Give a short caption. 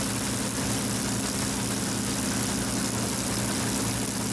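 Avro Lancaster's Packard-built Rolls-Royce Merlin V-12 engine running steadily, its propeller turning.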